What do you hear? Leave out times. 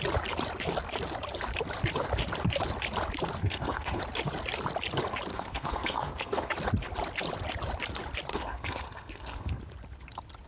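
Kayak paddling: paddle blades dipping and water trickling and dripping off them in a steady splashing.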